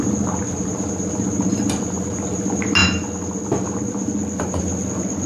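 Chickpea curry topped with ghee simmering in a steel pan on a gas burner, popping softly now and then. There is one sharper metallic clink about three seconds in, and a steady high-pitched whine throughout.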